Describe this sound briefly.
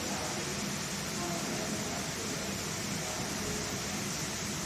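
Steady hiss of workshop background noise, even and unchanging.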